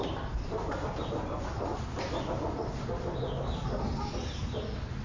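Chickens clucking in a run of short repeated calls, over a steady low rumble.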